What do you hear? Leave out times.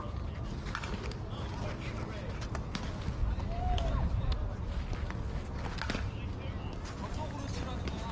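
Wind rumbling on the microphone, with faint distant voices and a handful of sharp knocks spread through, about five in all.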